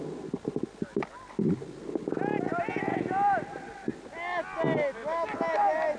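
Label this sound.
voices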